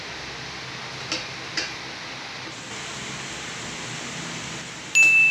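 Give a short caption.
Lumpia deep-frying in hot oil with a steady hiss, and metal tongs clicking against the stainless steel pot a few times as the rolls are turned.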